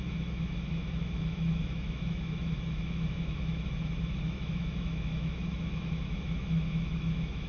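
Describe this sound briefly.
Light training aircraft's piston engine and propeller droning steadily, heard inside the cockpit. It is an even, unchanging drone with a strong low hum and faint steady whines higher up.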